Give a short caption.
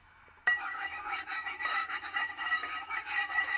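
Metal spatula scraping around the inside of an almost empty frying pan: a dense rasping scrape with a metallic ring.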